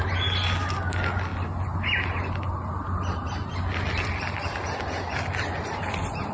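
Birds chirping now and then over outdoor ambience with a steady low hum underneath.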